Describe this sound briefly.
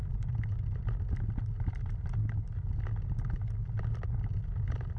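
Bicycle tyres rolling over a cobblestone road.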